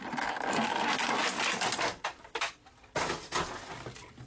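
Clear plastic packaging crinkling and crackling as it is handled, for about two seconds, followed by a few short clicks and rustles.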